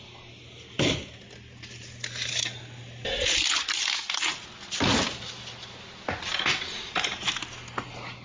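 Loose quarters clinking and rattling in a plastic bucket as it is handled, with several sharp clatters, the loudest about five seconds in, and lighter clicks after.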